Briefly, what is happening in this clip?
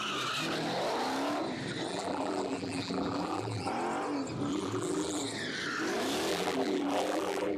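Dodge muscle car V8 drifting, its engine note rising and falling rapidly over and over as the throttle is worked, with tyres squealing and skidding.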